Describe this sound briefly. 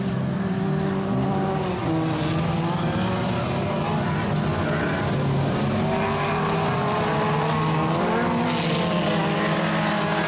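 Several four-cylinder junker cars racing on a muddy dirt track, their engines revving hard and rising and falling in pitch as they accelerate and back off.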